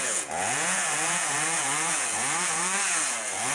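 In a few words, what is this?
chainsaw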